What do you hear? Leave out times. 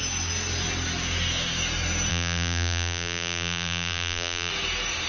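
Angle grinder grinding steel, a steady high-pitched grinding hiss.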